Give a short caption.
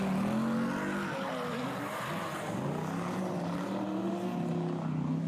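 Two drift cars sliding through a corner in tandem, their engines revving at high rpm with a pitch that rises and falls.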